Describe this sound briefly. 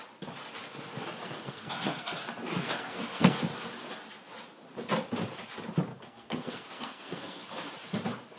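Cardboard handling: crumpled packing paper rustling and a cardboard box scraping and bumping as a boxed RC truck is pulled out of a shipping carton.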